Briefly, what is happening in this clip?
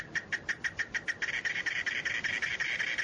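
Male cicada singing.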